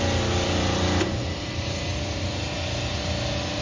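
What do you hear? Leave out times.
Steady drone and hum of a supermarket refrigeration compressor rack's running machinery.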